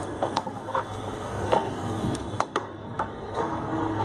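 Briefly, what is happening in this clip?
Steel spoon stirring thin, watery curry gravy in a kadai, knocking and scraping against the pan in irregular light clicks over a faint steady hiss.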